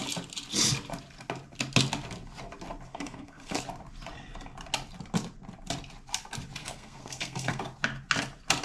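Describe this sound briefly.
Clicks, knocks and rattles of hand work on a GFCI receptacle: wires being moved on its terminal screws and the device handled in its metal wall box.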